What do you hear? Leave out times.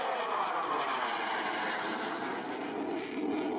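Eurofighter Typhoon fighter jet's engines roaring loudly and continuously during a display.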